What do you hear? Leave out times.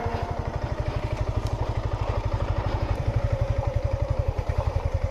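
Yamaha MT-15's 155 cc single-cylinder engine running at low speed as the bike rolls along slowly, with a steady pulsing exhaust note.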